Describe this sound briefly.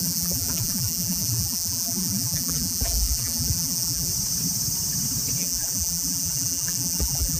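Cicadas singing together in a steady, high-pitched hiss that does not change, with a low rumble underneath and a few faint clicks.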